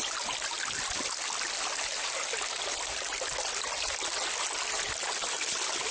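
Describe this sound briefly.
Shallow mountain stream running over rocks, a steady trickling and splashing.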